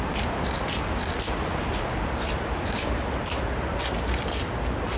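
Rustling and scratching as a handheld phone camera is handled and rubbed against a wool coat: short, irregular crisp scratches over a steady low rumble.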